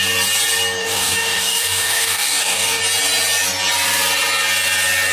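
A power saw running steadily and cutting into a wooden roof beam, trimming it to fit, with a steady motor hum under the rasp of the cut.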